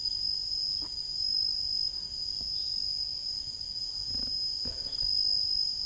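Steady high-pitched trilling of a night chorus of crickets. A few faint splashes come from hands feeling through shallow water, about a second in and again around four to five seconds.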